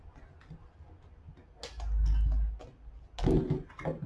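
A deck of tarot cards being shuffled by hand: soft, scattered clicks of cards at first, then a cluster of louder, sharper card snaps near the end. A brief low rumble comes in the middle.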